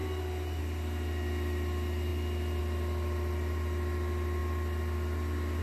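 Tadano GT-600EX truck crane's single diesel engine running under hydraulic load through the PTO as an outrigger beam retracts. The revs climb at the start, then hold steady and loud.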